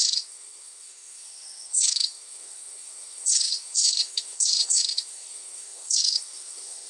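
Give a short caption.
Long-tailed tits calling.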